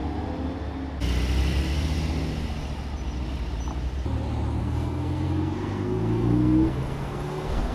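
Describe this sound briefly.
Sports car engines revving and accelerating.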